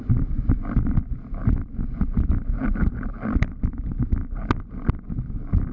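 A 91-litre Supersport windsurf board slapping and clattering over chop at planing speed, with many irregular sharp slaps a second over wind buffeting the GoPro microphone and the hiss of water rushing past.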